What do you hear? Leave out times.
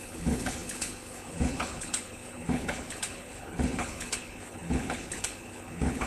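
Automatic PVC sheet hot stamping machine running.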